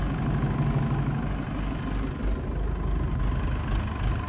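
Massey Ferguson 178's four-cylinder Perkins diesel engine idling steadily, with a faint steady whine over it.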